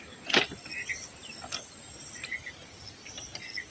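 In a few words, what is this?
footsteps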